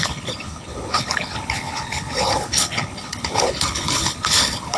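Mostly quiet, with faint scattered clicks and rustles.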